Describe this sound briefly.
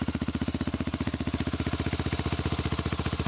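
Yamaha Warrior 350 ATV's 348 cc four-stroke single-cylinder engine idling steadily through an FMF Megamax 2 spark arrestor exhaust.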